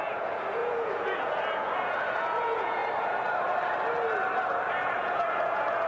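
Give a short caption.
Boxing arena crowd: a steady din of many overlapping voices.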